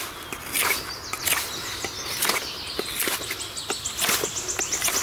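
Concave-ground fixed-blade bushcraft knife (Uldanov workshop 'Turist') shaving thin slivers off a piece of wood: about ten short, sharp slicing strokes at irregular intervals.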